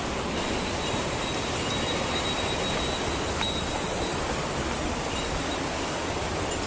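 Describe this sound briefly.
Mountain stream rushing over boulders and small cascades: a steady, unbroken white-water rush.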